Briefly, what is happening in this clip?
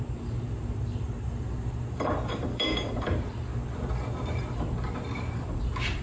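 Scattered metal clinks and knocks as a steel blade blank is set in a cast-iron bench vise and the vise is worked, with a few louder knocks spread through and a low hum underneath.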